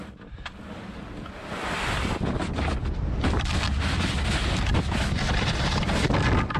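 Plastic whitewater kayak hull scraping and grinding down a steep dirt and gravel bank, growing much louder from about two seconds in, with a dense crackle of grit and stones under the hull. Wind rushes over the microphone.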